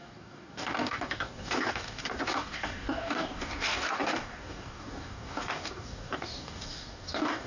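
Footsteps on a paved lane, irregular and starting about a second in, with birds chirping in the background.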